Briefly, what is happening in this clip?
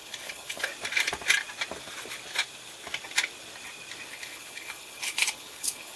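Irregular light plastic clicks and taps as a battery compartment cover on the underside of a die-cast model car is handled and taken off.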